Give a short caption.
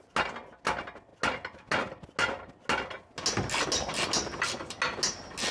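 Hand-tool work on an exhaust system.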